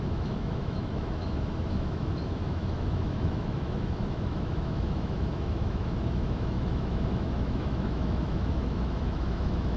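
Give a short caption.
Steady low rumbling harbour-side outdoor ambience with no distinct events.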